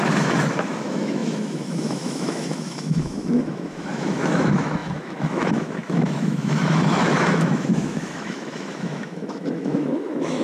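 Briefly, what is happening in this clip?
Skis hissing and scraping through soft snow in a run of turns, the rush swelling and fading with each turn, with wind buffeting the microphone.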